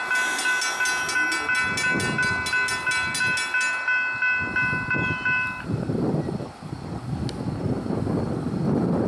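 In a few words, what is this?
crossing bell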